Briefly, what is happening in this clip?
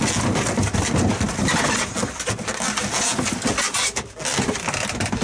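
Long inflated modelling balloons rubbing, squeaking and batting against each other as they are swung together like swords.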